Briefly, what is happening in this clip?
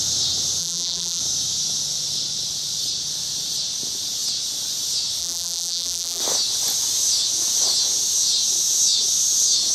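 Steady, high-pitched chorus of insects with a fast, even pulse, outdoors on a summer day.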